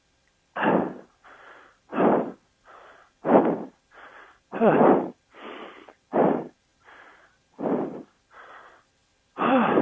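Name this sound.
breathing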